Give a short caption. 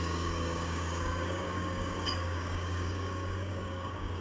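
Komatsu PC210 excavator's diesel engine running steadily under work, with a few sharp knocks and clicks now and then.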